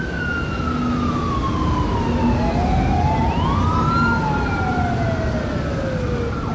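Emergency vehicle sirens wailing over a low rumble, two slow tones sweeping past each other, one falling in pitch while the other rises, then a switch near the end to a fast repeated yelp.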